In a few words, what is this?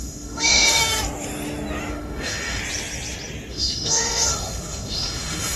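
cat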